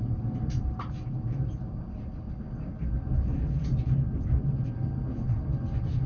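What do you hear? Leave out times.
Inside an electric commuter train running between stations: a steady low rumble of wheels on track that swells and eases, with scattered clicks and a faint steady high whine.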